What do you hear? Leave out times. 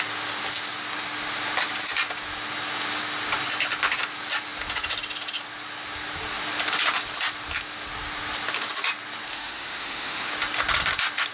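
Clicks, knocks and metallic clinks of plastic body panels and small metal fasteners being handled while a kids' buggy's front body shell is fitted back on, scattered irregularly over a steady faint hum.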